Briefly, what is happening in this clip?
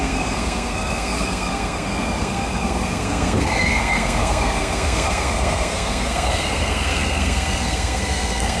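Onboard running sound of a JR East 209 series electric train, heard inside motor car MoHa 209-1004 while under way: steady rolling and rumble with a low hum and thin high whining tones from the drive.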